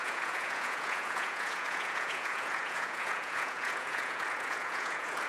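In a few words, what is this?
applause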